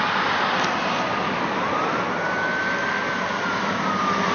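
Fire department emergency vehicle's siren wailing, one slow rise and fall in pitch, over steady road traffic noise.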